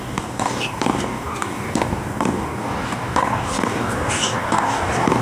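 Tennis ball rallied against a practice backboard: sharp pops of the racket striking the ball, the ball smacking the wall and bouncing on the hard court, about three impacts a second.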